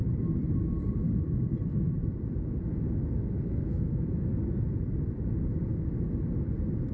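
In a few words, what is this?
jet airliner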